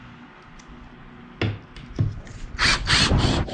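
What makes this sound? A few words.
screw gun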